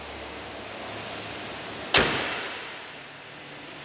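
The hood of a 2021 Chevrolet Silverado 2500 slammed shut about two seconds in: one sharp bang with a short ringing tail. Underneath is the steady idle of its 6.6-liter gas V8, more muffled once the hood is down.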